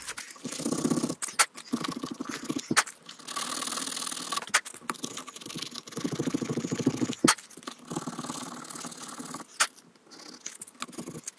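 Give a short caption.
Sandpaper rubbed back and forth by hand on an axe handle, smoothing a small bored-out groove.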